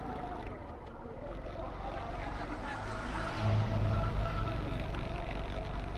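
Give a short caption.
A motorcycle riding along a road: the engine runs at a steady pitch under low wind and road rumble.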